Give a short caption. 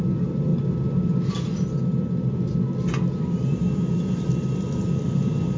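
Steady low rumble of a brass-melting crucible furnace burning, with a few light metallic clinks of brass scrap pieces being handled.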